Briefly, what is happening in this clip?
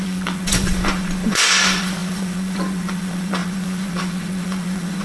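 A metal spoon clicking lightly against a ceramic bowl during eating, over a steady low hum.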